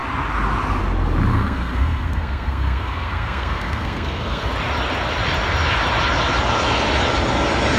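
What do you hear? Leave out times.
Norwegian Boeing 737-800's CFM56 jet engines on final approach, passing low overhead.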